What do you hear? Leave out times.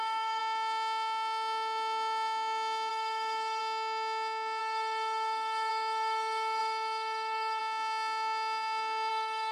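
ASC T-121 outdoor warning siren sounding its steady alert signal, one unbroken tone at a constant pitch. It is stuck running long past its usual one-minute test because it missed the cancel tones.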